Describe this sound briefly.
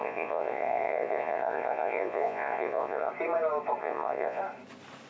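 A ham radio operator's voice received on single sideband on the 20 m band, coming from an Icom IC-718 HF transceiver tuned to 14.144 MHz upper sideband. It sounds narrow and thin, with no treble.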